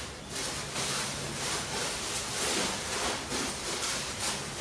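Nylon fabric of a pop-up privacy tent rustling and swishing in irregular swells as it is twisted and folded down over its spring frame by hand.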